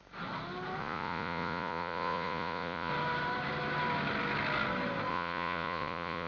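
Fire engine sirens winding up together to a steady wail at several pitches, over the rumble of the trucks' engines.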